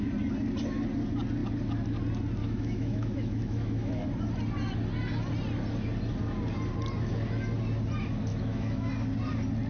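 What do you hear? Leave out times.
Lifted full-size pickup truck's engine running steadily at parade pace, a deep, even drone, with voices of the crowd over it.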